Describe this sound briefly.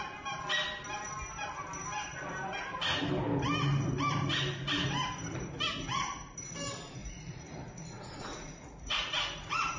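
Free-improvised bowed cello: short squeaky high notes that slide up and down in pitch, animal-like, in clusters with brief gaps.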